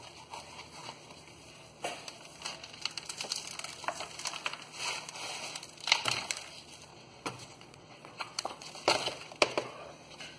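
Thin black plastic nursery pot being squeezed and worked off a pepper plant's root ball: irregular crackling and crinkling of the flexing plastic, loudest about six and nine seconds in.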